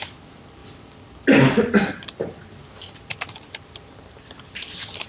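A person coughs once, about one and a half seconds in, followed by a run of scattered computer keyboard key clicks as code is typed.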